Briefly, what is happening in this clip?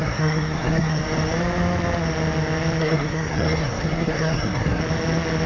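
Blade 350 QX quadcopter's four brushless motors and propellers buzzing steadily in a hover, picked up close by a camera mounted on the aircraft.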